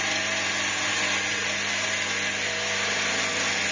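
Wood lathe running while a skew chisel cuts along a spinning ash walking-stick blank: a steady cutting hiss over the lathe motor's low hum.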